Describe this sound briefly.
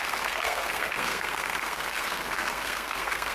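Church congregation applauding: a dense, steady patter of handclaps from a large crowd.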